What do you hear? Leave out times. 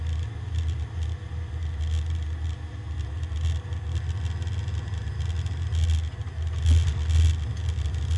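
Porsche 924 race car's engine running under load at speed, heard from inside the stripped, roll-caged cabin as a loud, deep, steady drone mixed with road and tyre noise.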